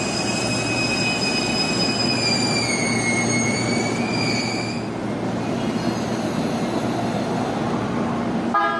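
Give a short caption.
JR East E233-series Chuo Line electric train pulling into a station and braking to a stop: steady rolling noise with a high whine that dips in pitch and cuts out as the train comes to rest.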